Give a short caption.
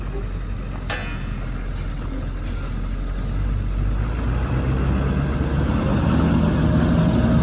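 Engine of an International utility truck idling steadily.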